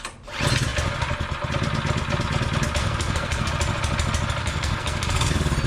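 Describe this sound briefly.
DuroMax 208cc single-cylinder four-stroke engine on a minibike, recoil pull-started on choke: two pulls fail to catch.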